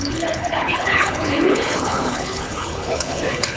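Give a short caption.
Chopped onions sizzling in hot oil in a wok on a portable gas stove, with people's voices chattering around.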